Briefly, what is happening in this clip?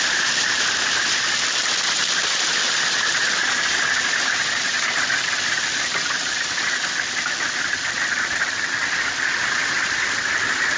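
Heavy hail pelting down on the truck camper and the pavement around it, heard from inside the camper.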